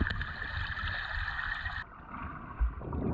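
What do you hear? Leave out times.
Muffled water sloshing and gurgling around a camera in the water during snorkelling.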